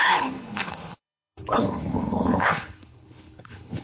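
The falling, fading end of a cat's long meow. Then, after a short gap, a dog growls loudly for about a second.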